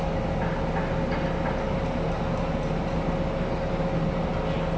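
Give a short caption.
Steady machinery drone with a constant hum, and a few faint clicks and knocks scattered through it.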